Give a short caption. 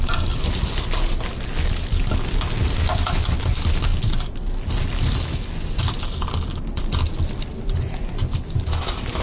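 Plastic zip-top bag rustling and crinkling as crushed Oreo crumbs are shaken out of it into plastic cups, with light scattered taps and pattering.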